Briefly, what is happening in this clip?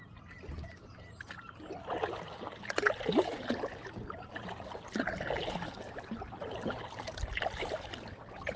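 Kayak paddles dipping and pulling through calm lake water in irregular strokes, with water trickling and dripping off the blades.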